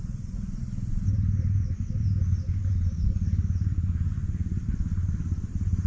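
Forest insects droning high and steady, joined about a second in by a short chirping call repeated about three times a second for a couple of seconds, over a steady low rumble.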